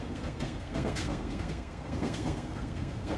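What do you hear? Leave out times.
Running noise of a diesel railcar heard from inside the carriage: a steady low rumble with the wheels clacking over rail joints.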